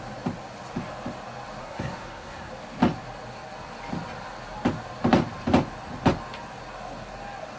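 Irregular light knocks and taps on a tabletop, about a dozen: the loudest about two and a half seconds in and a quick cluster between four and a half and six seconds in.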